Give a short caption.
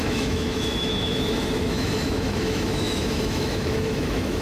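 Freight train rolling, heard from aboard a car: a steady loud rumble of steel wheels on rail with a steady hum.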